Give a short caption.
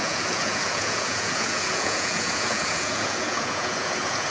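Fountain with a ring of arching jets and a centre spray, water spraying and splashing into its basin.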